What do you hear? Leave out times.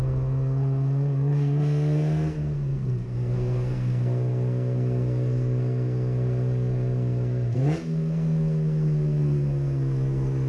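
2006 Honda Civic Si's 2.0-litre four-cylinder engine, fitted with a Skunk2 header, Megapower RR exhaust and cold air intake, pulling hard from inside the cabin. The revs climb steadily and fall back several times as the car works through bends.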